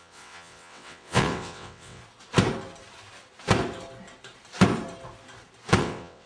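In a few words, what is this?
umbrella strikes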